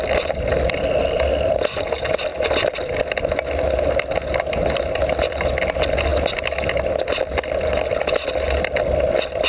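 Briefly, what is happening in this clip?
Mountain bike ridden fast over a dirt forest trail, heard from a camera mounted on the bike: a steady rush of tyre and riding noise with many small rattles and knocks from the bumps.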